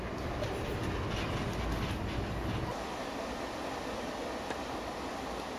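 Muni light-rail car running, heard from inside the car: a steady rumble with some clatter. The deep rumble drops away about halfway through.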